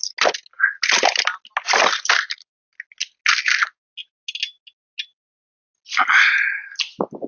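Irregular crackles, scrapes and knocks of close handling on a plastic fishing kayak, with a longer scrape about five and a half seconds in and a few dull knocks near the end.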